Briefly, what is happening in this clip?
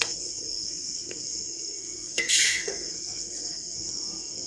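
Insects chirping steadily in a high, pulsing trill over a low background hum.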